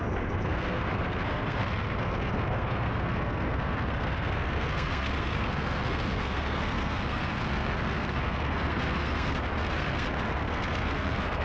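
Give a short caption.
Steady wind roar on the microphone over the low rumble of a motorcycle engine while riding at road speed.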